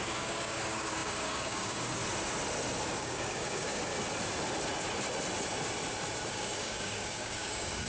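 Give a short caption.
A Class 66 diesel freight locomotive.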